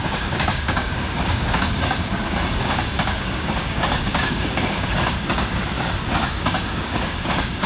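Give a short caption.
Freight train of container flat wagons rolling past close by: a steady, loud clickety-clack of wheels over the rail joints, with a thin high tone running above it.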